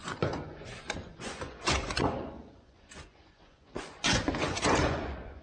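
A manure fork jabbed into a load of manure inside a steel manure spreader box, with a string of irregular knocks and scrapes, the loudest about one and a half seconds in and between three and a half and four and a half seconds in. The spreader is being emptied by hand because its floor chain has jumped off.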